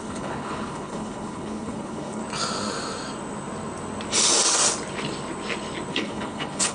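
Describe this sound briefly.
Pho rice noodles slurped from chopsticks.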